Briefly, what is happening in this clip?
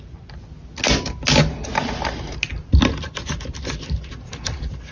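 Nikon EM 35mm film SLR being handled and operated: an irregular run of sharp mechanical clicks and knocks from its controls and body, some much louder than others.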